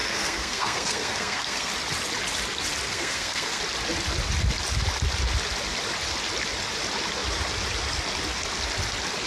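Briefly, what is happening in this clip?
Shallow creek running over gravel riffles, a steady rushing of water.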